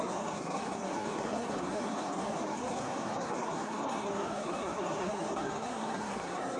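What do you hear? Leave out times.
Small gasoline engine of a Woodland Mills HM126 portable bandsaw sawmill running steadily while its band blade is pushed through a maple log.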